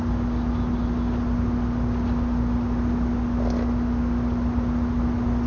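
Steady low rumble with a constant droning hum underneath. Near the end, two sharp clicks less than a second apart as a disposable lighter is flicked to light a cigarette.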